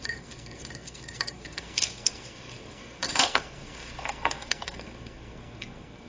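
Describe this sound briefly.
Scattered clinks, taps and knocks of glassware and utensils being handled.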